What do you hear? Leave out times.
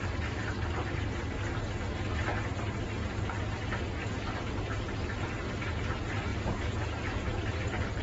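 Hot oil in a stovetop deep-fry pot with a wire strainer basket, sizzling and crackling steadily over a low hum.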